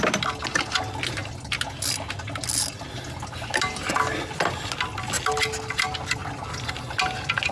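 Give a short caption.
A 3/8-inch ratchet clicking as the thermostat-housing nut and bolts are run down on a 6.7 Cummins diesel.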